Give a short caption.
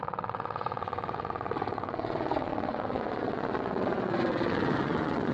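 A light two-bladed helicopter flying low overhead.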